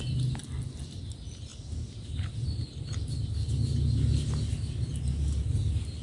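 Close-miked chewing and mouth sounds of someone eating rice and side dishes by hand, with a few small clicks of fingers and food on the plate.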